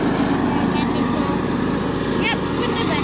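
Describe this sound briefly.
An engine runs with a steady drone.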